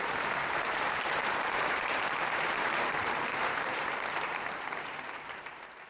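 Audience applauding, many hands clapping at once; the applause builds, then dies away and cuts off suddenly near the end.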